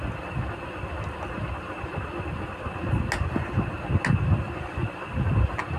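Handling noise as a new pump head is pressed and turned onto an RO booster pump's motor by hand, with three sharp clicks about three, four and six seconds in, over a low uneven rumble and a faint steady high tone.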